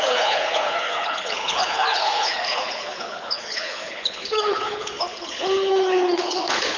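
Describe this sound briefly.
Basketball being dribbled on a hardwood gym floor while players and benches call out, their voices echoing in the hall.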